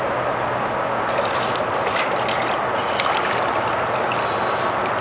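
Shallow, rocky stream riffle rushing steadily, a constant rush of flowing water.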